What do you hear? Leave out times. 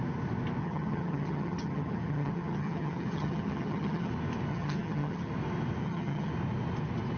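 Steady low cabin drone inside a Boeing 737-800 being pushed back from the gate, with a few faint clicks.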